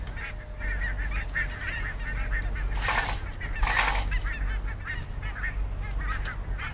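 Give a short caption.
Many short, faint bird calls repeating over a steady low wind rumble on the microphone.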